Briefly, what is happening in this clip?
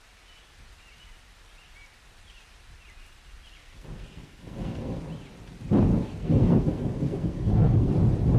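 A roll of thunder.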